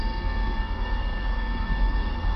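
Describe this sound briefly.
Railroad grade crossing warning bell ringing steadily as the crossing gates come down, signalling an approaching train.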